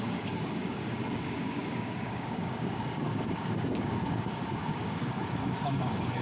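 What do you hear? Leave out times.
Air-conditioning blower of a 2012 Toyota Prius C blowing air steadily out of the dashboard vents, heard inside the cabin, with a faint steady whine.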